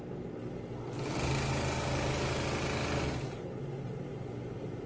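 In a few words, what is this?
sewing machine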